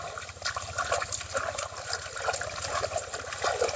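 Hands splashing and sloshing in shallow river water, a run of small irregular splashes. A low steady rumble lies underneath.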